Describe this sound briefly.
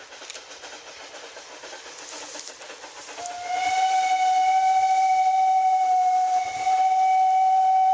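Narrow-gauge Las49 steam locomotive whistle.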